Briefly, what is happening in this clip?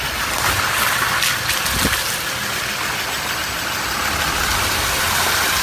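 A car running.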